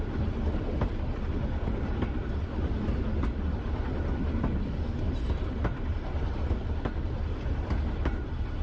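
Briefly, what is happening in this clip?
Class 205 'Thumper' diesel-electric multiple unit under way, its English Electric four-cylinder diesel engine giving a steady heavy drone, with wheels clicking over rail joints.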